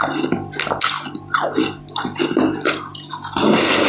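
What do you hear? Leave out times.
Close-up eating sounds: irregular crisp crackles and wet clicks as a thin, translucent sheet of sweet food is bitten and handled.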